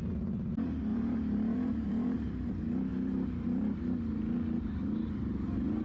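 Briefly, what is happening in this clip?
Off-road ATV engines running loud and steady in the mud, their pitch wavering.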